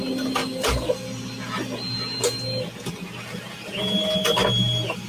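Small desktop 3D printer running a print: its stepper motors whine in short steady tones that jump between pitches as the print head moves, over the steady hum of the hotend cooling fan. A few sharp clicks, the loudest about half a second in.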